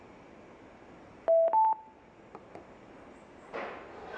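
Philips BT64W Bluetooth speaker giving its prompt tone, two short beeps with the second higher, as a short press of its button switches it into SD card mode. A short hiss follows near the end.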